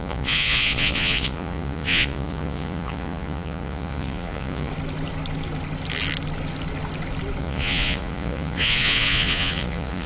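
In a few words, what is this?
fishing reel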